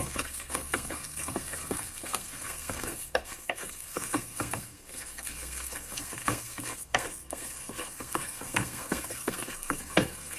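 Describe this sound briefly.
Wooden spoon stirring a thick ricotta, spinach and egg mixture in a plastic bowl: continuous wet scraping and squelching, with irregular knocks of the spoon against the bowl.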